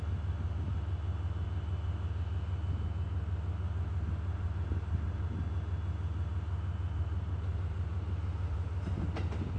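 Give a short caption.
JR Freight DF200 diesel-electric locomotive's engine running with a loud, steady low drone.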